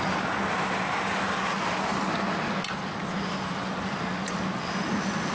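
A car passing on the road beside a moving bicycle, over steady road and wind noise. A low steady hum runs underneath, and there is a sharp click just before three seconds in.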